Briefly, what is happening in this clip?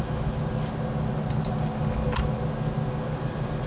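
Scattered sharp clicks of a computer mouse and keyboard, several in quick pairs.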